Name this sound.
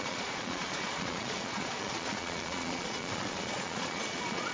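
production line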